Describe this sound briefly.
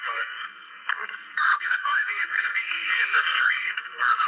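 Police dispatch radio traffic: voices over a narrow, hissy two-way radio channel.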